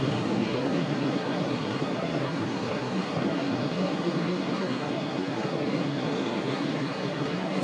Sounds of wind inside the M train. Train announcements.
Leaving the train at Forest ave.